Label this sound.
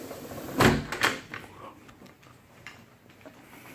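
sliding door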